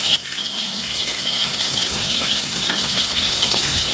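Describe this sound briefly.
Butterflied sea fish deep-frying in hot oil in a metal wok: a steady sizzle, with a few light clicks and scrapes of a metal spatula against the wok.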